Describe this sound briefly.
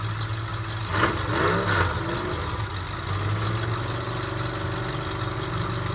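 Metric Caddy demolition derby car's engine heard from inside the stripped cockpit, running and revving up several times, with bursts of clatter from the car's loose body and cage at the revs.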